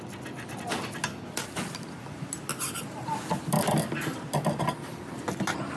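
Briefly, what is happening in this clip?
Metal hand tools (pliers, wrench, a pointed bar) clinking and scraping against an old bench grinder's steel shaft, wheel nut and grinding wheel as it is dismantled: scattered, irregular clicks and clanks.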